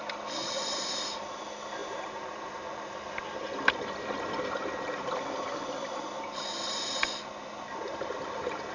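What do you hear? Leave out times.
Scuba breathing recorded underwater.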